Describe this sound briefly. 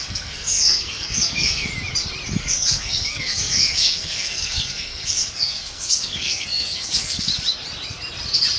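A chorus of small birds chirping and calling without a break, many short high chirps and quick sweeping notes overlapping. A low rumble comes and goes underneath.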